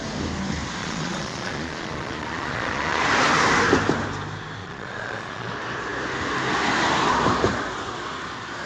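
Two cars passing on the road beside the bridge footway, their tyre and road noise swelling and fading, the first about three and a half seconds in and the second about six and a half seconds in.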